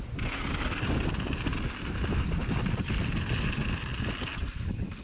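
Wind rushing over the microphone of a camera on a mountain bike riding fast down a trail, with the tyres hissing and rumbling over rough ground; the tyre hiss briefly falls away near the end.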